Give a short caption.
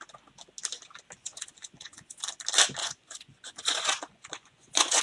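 Foil wrapper of a Panini Prizm baseball hobby pack being torn open and crinkled by hand.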